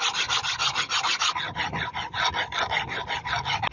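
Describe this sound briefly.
Flat hand file scraping back and forth across a steel straight-razor blank held in a vise, in rapid, even strokes.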